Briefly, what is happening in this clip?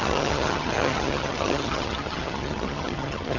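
Sea waves washing against a rocky shore, with wind buffeting the microphone.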